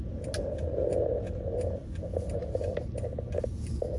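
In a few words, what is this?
car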